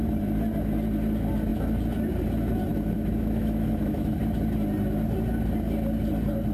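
Heavily modified, turbocharged five-cylinder engine of an Audi S2 drag car running steadily without revving, heard loud from inside the stripped, roll-caged cabin.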